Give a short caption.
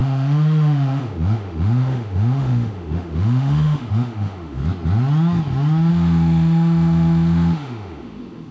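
Two-stroke chainsaw being revved over and over.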